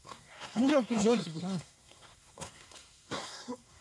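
A voice talking for about a second, then scattered footsteps on a dry, stony trail and a short cough about three and a half seconds in.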